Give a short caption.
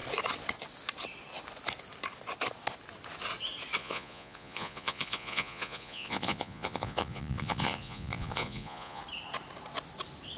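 A knife scraping and knocking as it carves out the inside of a small wooden bowl cut from a log section, in many short strokes.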